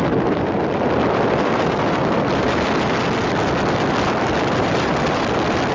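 Steady rushing noise of wind on the microphone together with the road noise of a moving vehicle.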